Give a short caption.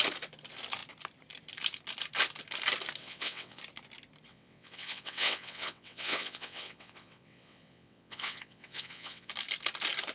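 Plastic wrappers of 2023 Prizm football card packs tearing and crinkling in uneven bursts as packs are ripped open and the cards handled.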